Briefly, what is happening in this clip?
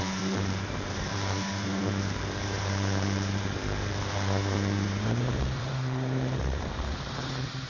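Great Planes Eagle 580's RimFire 42-50-100 brushless electric motor and propeller heard from on board in aerobatic flight: the prop hum climbs and drops in pitch as the throttle changes, with air rushing over the airframe.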